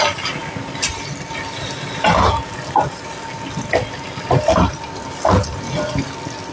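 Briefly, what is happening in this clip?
A spatula scraping and knocking against an aluminium cooking pot as thick chicken karahi gravy is stirred.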